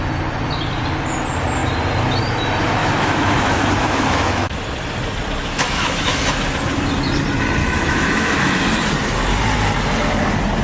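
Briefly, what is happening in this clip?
Engines of old cars running and moving about, a continuous rumble, with a few faint high chirps here and there.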